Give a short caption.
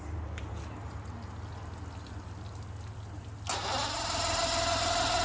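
Mercury 135 V6 two-stroke outboard starting and running steadily, cooled by a garden hose on its water intake, as a test run after a new water-pump impeller.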